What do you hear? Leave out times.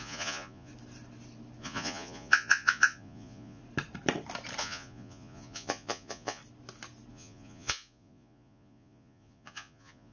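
Hands handling small plastic toy playset pieces: scattered light clicks, taps and rustles, a few sharper taps among them, over a faint steady hum.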